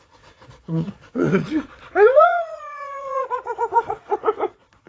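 Large boxer-type dog vocalising: one long whining howl that rises sharply and then slowly sinks, breaking into a quick warbling run of short 'woo' yelps.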